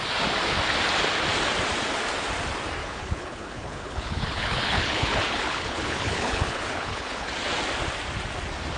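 Ocean surf: waves breaking and washing in, the rush swelling and fading three times, every three to four seconds.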